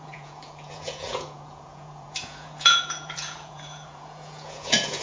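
Ceramic soup spoon clinking against a ceramic bowl while eating soup: a few short ringing clinks, the loudest about three seconds in and near the end.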